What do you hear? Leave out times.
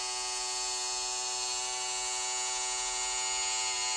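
The small electric motor and gearbox of a Walthers model bascule bridge, fed 5 volts, running steadily as it raises the span. It makes a constant whine that holds one pitch without rising or falling, the sign of a free-moving drive rod with no tight spots loading the motor.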